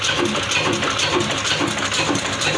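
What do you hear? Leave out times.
Old diesel oil engine running with a steady, regular beat while it drives a belt-driven flour mill.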